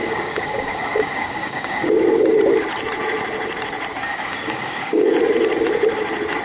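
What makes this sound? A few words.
water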